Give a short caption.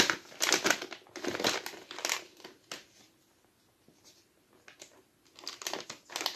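Shiny plastic snack bag crinkling as it is handled.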